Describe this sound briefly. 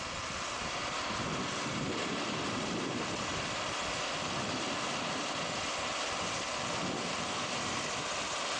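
Zetor Proxima 90 tractor's diesel engine running steadily under load while pulling a seed drill.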